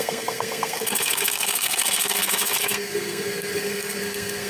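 Hand ratchet clicking as the strut top-mount nuts are backed off: spaced clicks at first, then a loud, fast run of clicking from about a second in to about three seconds, before it quietens.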